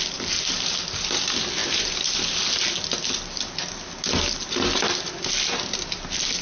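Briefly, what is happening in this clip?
Raw beef strips, coated in oil and seasoning, being mixed and spread by hand on a metal tray: irregular wet squelches and smacks of meat, with a few sharper slaps now and then.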